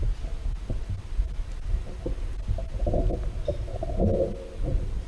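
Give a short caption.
Low, irregular rumbling and soft thumps picked up by the altar microphone, with a few sharp clicks; no clear speech or singing.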